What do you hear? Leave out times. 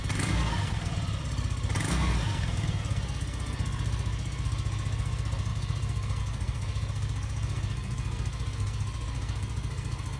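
Yamaha Aerox 155 scooter's single-cylinder engine idling through a Daeng Sai4 aftermarket exhaust pipe.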